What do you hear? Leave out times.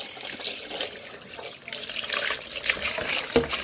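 Kitchen tap running into a plastic bowl in a stainless steel sink while the bowl is rinsed by hand.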